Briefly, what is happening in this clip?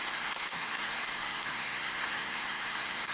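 A few small clicks and taps of metal tweezers and a soldering iron against a circuit board as an old reed switch is desoldered and lifted out, over a steady faint hiss.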